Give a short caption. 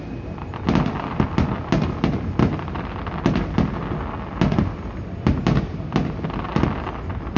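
Aerial fireworks shells bursting in quick succession: many sharp bangs, some close together in pairs and clusters.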